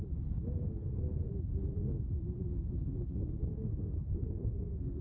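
Wind buffeting the microphone: a loud, steady low rumble, with a faint wavering tone running through it.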